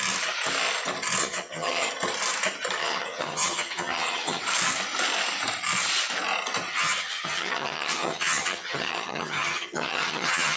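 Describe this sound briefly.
Manual lever-operated backpack sprayer being pumped and used: irregular clanks and creaks from the pump lever over the hiss of the spray.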